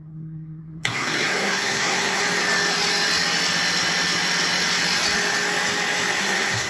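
Starter motor cranking the BMW M62 V8 over at about 190 rpm without it firing. It is a steady whine that comes in suddenly about a second in, rises as it spins up, and drops away near the end.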